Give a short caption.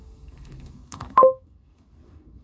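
Typing on a laptop keyboard: soft, uneven key clicks.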